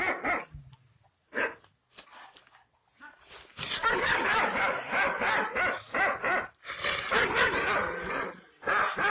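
Aksaray Malaklı shepherd dog barking angrily. A few short bursts of barks come first, then an almost unbroken run of barking from about three seconds in, and a few more barks near the end.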